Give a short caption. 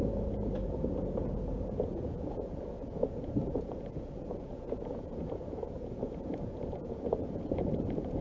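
Nissan Qashqai driving on a rough dirt and stone track: a steady low rumble of tyres and running gear, with scattered knocks and clicks as it goes over stones.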